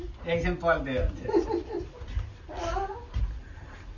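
A person's voice and laughter, with high, gliding vocal sounds in two stretches, the second shorter and near the end, over a low rumble.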